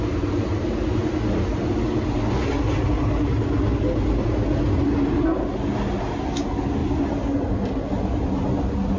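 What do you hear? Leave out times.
Moving passenger train heard from aboard a vintage third-class carriage: a loud, steady rumble and rattle of the car running over the rails, with a few sharp clicks along the way.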